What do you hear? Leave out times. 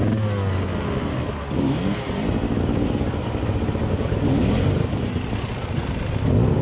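Several off-road dirt bike engines revving up and down unevenly as riders pick their way up a steep rock climb, with spectators' voices mixed in.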